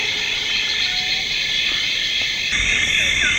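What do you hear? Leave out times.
Rainforest ambience: a dense, steady chorus of small calling animals, pulsing evenly.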